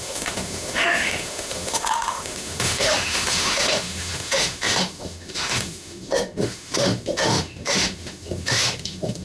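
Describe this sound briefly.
Broccoli and carrots sizzling loudly in a hot wok.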